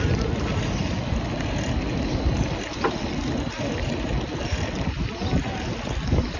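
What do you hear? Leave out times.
Low, uneven rumble of wind buffeting the microphone of a handlebar-mounted camera on a moving bicycle, mixed with the bicycle's tyres rolling over brick paving.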